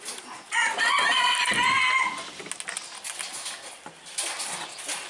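A rooster crowing once, starting about half a second in and lasting about a second and a half, over scattered light clicks.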